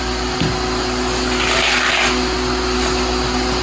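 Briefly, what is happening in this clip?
Steady hum of a running machine in a small room.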